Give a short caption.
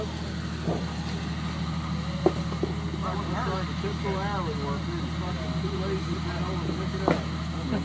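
Off-road vehicle engine idling steadily.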